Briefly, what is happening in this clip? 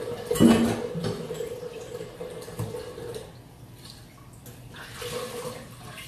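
Kitchen tap water running into a sink in bursts, with splashing and a pot clattering as things are rinsed.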